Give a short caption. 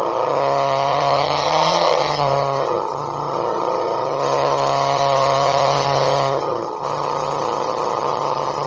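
Homemade optical engine-sound generator imitating a Subaru EJ20 flat-four with equal-length exhaust as heard from inside the car, revving up and down through the mid range in repeated accelerations.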